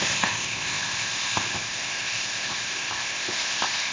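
Cut ambarella pieces sizzling in hot oil and spice mix in a small saucepan while being stirred with a spoon. There is a steady frying hiss, with a few light clicks of the spoon against the pan.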